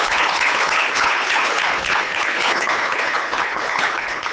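Audience applauding, a dense patter of many hands clapping that fades toward the end.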